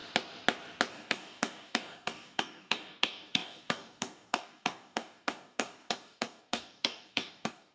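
A round-faced shaping hammer (Kugelhammer) striking a sheet-metal fender blank laid on a leather sandbag, in a steady rhythm of about three short, sharp blows a second. The blows stretch the sheet into the fender's stronger upper curve.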